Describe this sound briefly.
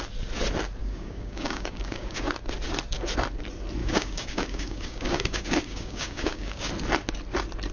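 Close-miked biting and chewing of frozen matcha-coated shaved-ice balls: continuous crunching and crackling of ice between the teeth, with many sharp cracks as pieces are bitten off.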